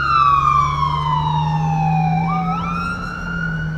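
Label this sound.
siren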